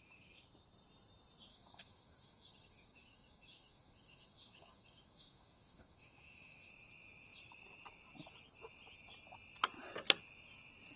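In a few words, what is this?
insects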